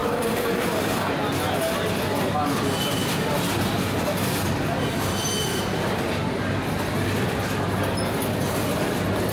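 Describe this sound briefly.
Busy indoor market hall ambience: background chatter of shoppers, the rolling of shopping-trolley wheels on a concrete floor, and a steady low hum.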